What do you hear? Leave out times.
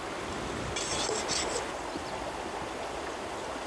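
Steady rushing of a river.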